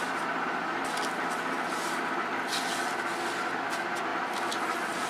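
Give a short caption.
Panko breadcrumbs rustling and crunching in short, irregular bursts as fingers press them onto an egg-dipped pork cutlet on a stainless steel tray, over a steady background hum.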